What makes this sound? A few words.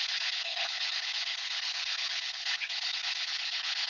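hiss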